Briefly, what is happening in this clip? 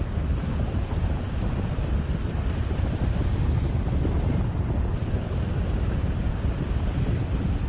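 Wind buffeting the microphone: a steady, heavy rumble and rush.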